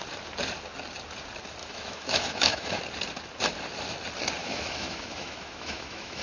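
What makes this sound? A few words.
foliage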